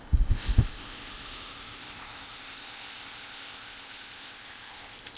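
Garden hose spray nozzle spraying water onto a car's body, a steady hiss that is strongest for the first couple of seconds and then eases. A few low bumps sound under a second in.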